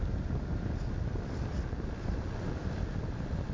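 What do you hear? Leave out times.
Heavy wind buffeting the onboard microphone of a radio-controlled model aircraft in flight, with the faint whine of its motor slowly rising and falling in pitch.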